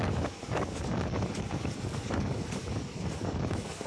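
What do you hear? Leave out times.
Passenger train running along the track, heard from an open coach door: a continuous rumble with irregular clatters of the wheels on the rails, and wind across the microphone.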